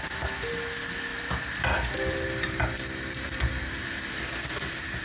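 Hotteok (Korean filled pancakes) sizzling as they fry in oil in a nonstick pan. A spatula knocks against the pan a few times as a pancake is turned, the sharpest knock about one and a half seconds in.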